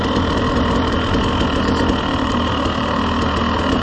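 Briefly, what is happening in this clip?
Dirt bike engine running at low revs while rolling slowly down a rocky trail.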